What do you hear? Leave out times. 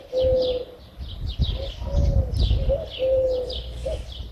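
Birdsong: a dove cooing in short, repeated low notes, with many small birds chirping quickly and continuously high above it.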